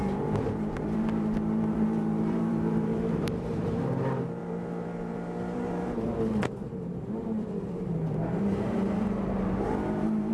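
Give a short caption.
Onboard engine note of a Honda Civic race car under hard acceleration. The pitch climbs through each gear and drops at the upshifts.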